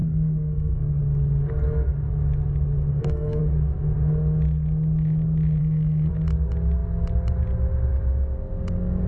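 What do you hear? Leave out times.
1989 Honda Civic ED7's four-cylinder engine heard from inside the cabin, running hard at high revs on track.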